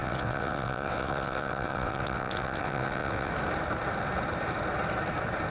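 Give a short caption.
Steady outdoor background hum and hiss.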